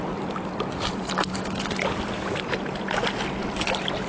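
River water lapping and splashing against the hull of a small boat, with many small irregular ticks and drips.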